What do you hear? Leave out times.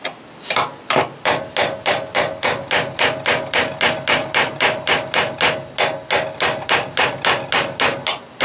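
Hammer striking a metal punch set in the groove of a Sturmey-Archer three-speed hub, to crack it loose.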